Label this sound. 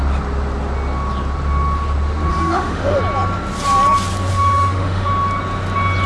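reversing alarm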